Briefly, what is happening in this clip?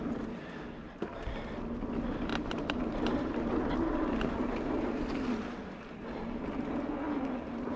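29er mountain bike rattling down a steep, rutted dirt trail: tyres grinding over dirt and rock.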